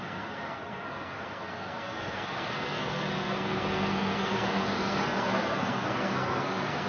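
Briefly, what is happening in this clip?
Steady engine rumble and road noise, growing gradually louder.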